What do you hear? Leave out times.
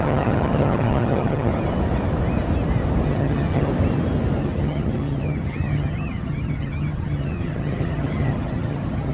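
Sea waves washing onto a shore.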